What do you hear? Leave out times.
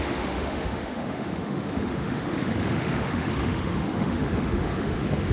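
Ocean surf breaking and washing up a sandy beach, a steady rushing, with wind buffeting the microphone.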